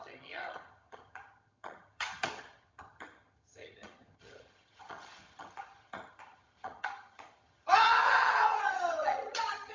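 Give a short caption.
A table tennis rally.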